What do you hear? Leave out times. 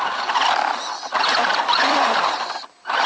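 Onboard sound of an electric RC truck's motor and gear drivetrain, a high steady whine under rattling and scraping as the truck drives over a dirt trail with roots and twigs.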